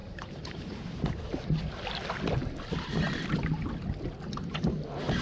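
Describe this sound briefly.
Irregular light knocks and clicks on a kayak, over a steady low rumble of wind on the microphone.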